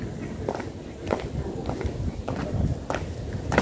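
A Guardsman's studded drill boots striking wet stone flagstones in measured marching steps, about one every two-thirds of a second, ending in a louder stamp near the end as he comes to a halt.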